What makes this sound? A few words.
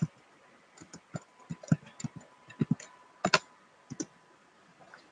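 clicks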